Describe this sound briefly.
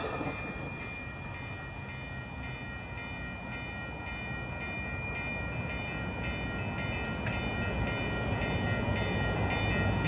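Bilevel passenger train rumbling past and fading into the distance just after its horn, with several steady high tones ringing above the rumble.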